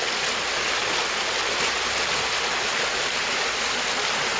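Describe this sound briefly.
Rapids on the Vizla river at spring flood level: water pouring over low dolomite ledges in a steady, even rush.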